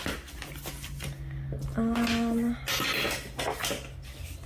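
Paper planner pages being handled and laid flat on a tabletop: a sharp click just after the start, then paper rustling and light knocks about three seconds in.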